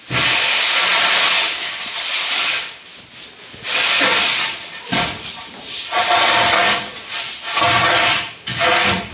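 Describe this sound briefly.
A long straightedge scraping across a freshly laid sand-cement floor screed as it is drawn over the surface to level it. The strokes come one after another with short pauses between them.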